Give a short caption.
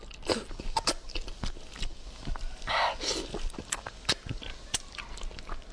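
Close-miked chewing and biting of braised fish: wet, smacking mouth sounds with many small sharp crunches and clicks, going on irregularly without a break.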